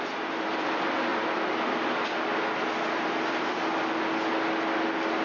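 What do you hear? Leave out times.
Steady running machinery: an even rushing noise with a constant low hum, and a few faint clicks.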